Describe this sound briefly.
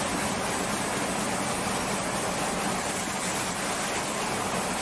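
High-speed horizontal paper cup forming machine and its cup packing machinery running, a steady, dense mechanical din. The mix shifts abruptly several times.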